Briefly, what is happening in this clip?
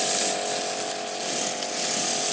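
Kärcher K5 pressure washer running under load: a steady motor-and-pump hum under the continuous hiss of high-pressure water from its surface cleaner, set to the hard position, spraying onto stone paving slabs.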